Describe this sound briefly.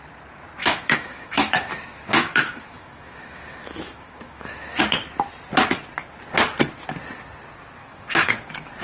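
Light Circassian shashka (sabre) chopping pieces off a thick vine held in the hand. There are about thirty sharp cracks of the blade cutting through the wood, many coming in quick runs of two to five strikes.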